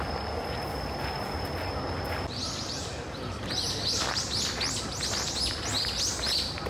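Birds chirping among trees. From about two and a half seconds in comes a rapid, overlapping run of short high chirps. Before that a thin, steady high whine is heard.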